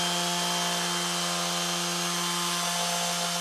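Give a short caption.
Makita cordless random orbital (DA) sander running steadily with a 1200-grit wet-and-dry pad, wet-sanding a stainless steel lock pick on a granite slab. Its hum holds steady, with small shifts in tone as the load on the pad changes.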